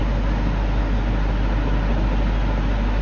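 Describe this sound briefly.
Steady low hum over background noise.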